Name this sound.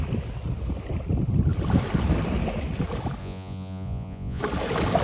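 waves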